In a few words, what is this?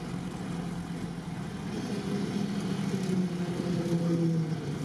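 vehicle engine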